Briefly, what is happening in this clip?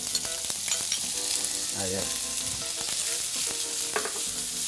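Diced bacon lardons sizzling in hot oil in a non-stick frying pan, just added to be crisped. A metal spoon stirs them, with scattered sharp ticks over the steady sizzle.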